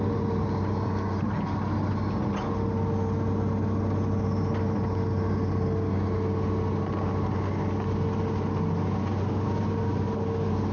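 Hitachi Zaxis 210F amphibious excavator's diesel engine running steadily, with a constant hydraulic whine over it and a few faint clicks from the working boom.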